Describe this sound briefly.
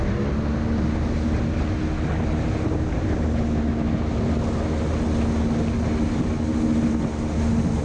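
Outboard jet boat engine running at speed, its revs shifting up and down several times, over the rush of water and wind.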